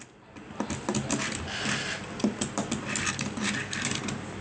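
Small die-cast Tomica toy car (a Nissan GT-R) being handled and set down on a hard desk: an irregular run of light clicks and taps, starting about a second in.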